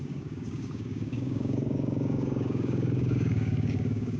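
A small engine runs past close by with a fast, even pulse, growing louder to its peak about three seconds in and then fading.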